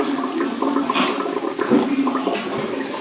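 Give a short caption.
A domestic cat lapping water from a toilet bowl: a run of faint quick wet laps and drips, with a couple of sharper little splashes.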